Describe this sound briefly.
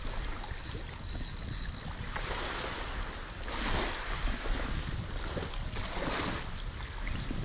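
Wind rumbling on the microphone over small waves washing in on a pebble beach.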